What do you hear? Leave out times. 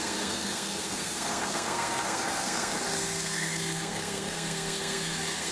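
Bandsaw running steadily, its blade cutting a wooden shotgun-stock blank along the marked outline, with a constant motor hum under the hiss of the cut.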